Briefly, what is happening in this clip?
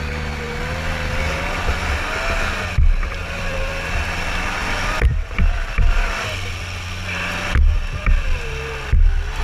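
Off-road buggy engine running, its pitch wavering up and down.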